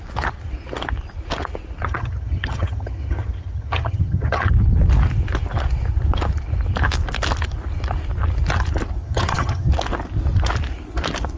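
Footsteps crunching on a stony gravel footpath at a walking pace, about two steps a second. A low rumble joins in from about three seconds in.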